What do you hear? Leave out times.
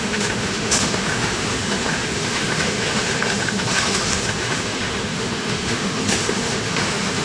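Potato fries deep-frying in hot oil in a saucepan: a steady bubbling sizzle, with a few sharp clicks now and then. The fries are nearly cooked.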